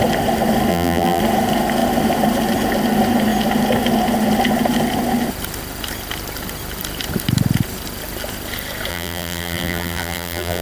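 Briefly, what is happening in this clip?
Underwater ambience heard through a dive camera's housing.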